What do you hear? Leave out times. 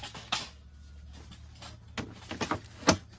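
Scattered short knocks and thuds, about half a dozen.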